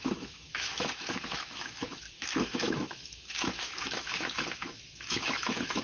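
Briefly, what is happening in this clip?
Thin stream of tap water running into a plastic bowl of arugula while hands swish and rub the leaves, giving irregular splashes and wet rustling.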